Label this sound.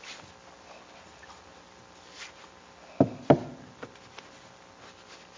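knock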